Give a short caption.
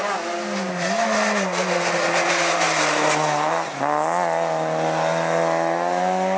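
Hillclimb race cars driven hard through a bend one after another, engines revving with the pitch climbing through each gear and dropping sharply at every shift, with some tyre squeal.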